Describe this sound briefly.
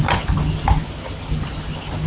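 About five scattered, faint computer mouse clicks over a low steady hum.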